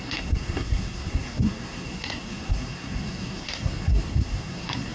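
Near-quiet room with four faint, sharp clicks spaced a second or more apart and a few soft, low knocks; the loudest knock comes a little under one and a half seconds in.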